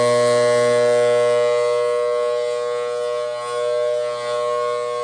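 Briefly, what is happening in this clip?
Mid-to-late-1950s Federal Signal Thunderbolt 1000T (three-phase 1000AT) siren with a 4/5 chopper, held at full speed as a steady two-note tone.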